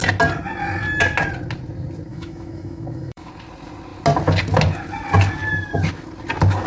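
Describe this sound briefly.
A spatula knocking and scraping in a non-stick wok as fish heads in thick spice paste are stirred and turned.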